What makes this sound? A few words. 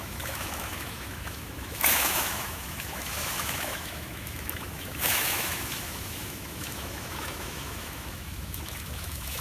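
waves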